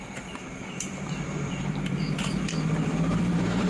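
A low, steady motor hum grows gradually louder over the last three seconds. A few light clicks come from speaker parts being handled.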